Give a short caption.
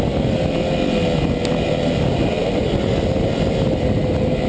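Dirt bike engine heard close from a helmet-mounted camera while riding, its revs rising and falling with the throttle and gear changes.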